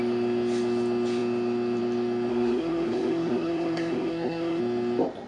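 Steady electrical mains hum that cuts off suddenly near the end.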